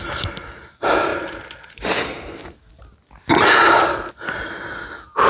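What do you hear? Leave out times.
A hiker's heavy breathing close to the microphone: about five deep, noisy breaths, each swelling and fading.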